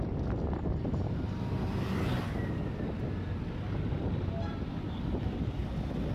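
Wind buffeting the microphone of a phone on a moving Yamaha scooter, with the scooter's engine and road noise underneath, steady throughout.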